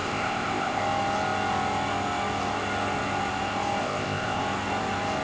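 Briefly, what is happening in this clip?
Small motor of a 1960s Scalecraft model tugboat running steadily as the boat circles on the water, a constant-pitched mechanical hum.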